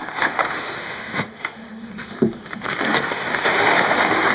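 Handling noise close to the microphone: a few sharp knocks and clicks against a window frame and screen, then a rustling rub toward the end.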